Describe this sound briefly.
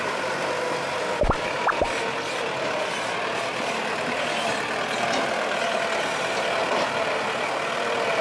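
Diesel engines of a dump truck and a Kubota tractor running steadily.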